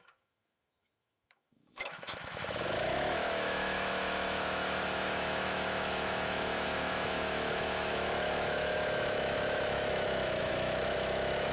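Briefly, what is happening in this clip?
Log splitter's small gas engine: a few brief sounds.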